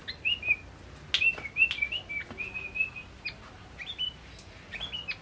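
Male yellow-vented bulbul singing a quick, bubbling run of short chirps and whistled notes in two or three phrases with brief pauses between them.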